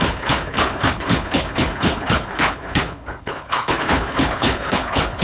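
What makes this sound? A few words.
power hammer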